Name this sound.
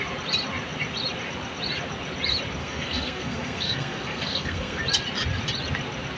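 budgerigar chick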